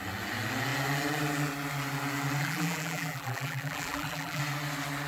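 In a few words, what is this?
drone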